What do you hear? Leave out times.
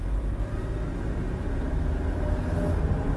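Car driving.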